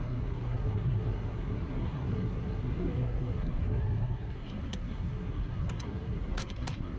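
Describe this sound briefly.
Inside a Ford car cruising on a highway: a steady low rumble of tyre and engine noise.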